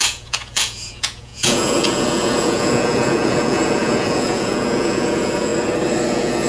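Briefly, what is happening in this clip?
Scattered clicks and knocks of small objects being handled.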